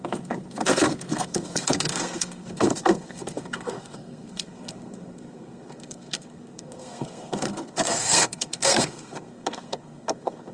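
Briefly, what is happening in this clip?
Ryobi cordless drill running in three short bursts.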